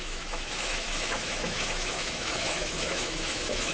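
Chopped onions and ground cashew-almond paste sizzling steadily in hot fat in a nonstick pot, stirred with a wooden spoon. A few soft knocks of the spoon come through now and then.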